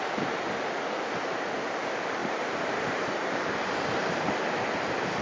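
Ocean surf washing steadily against a rocky shore, with wind buffeting the microphone in brief low thumps.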